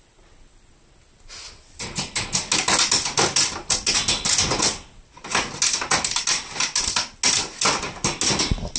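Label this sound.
dog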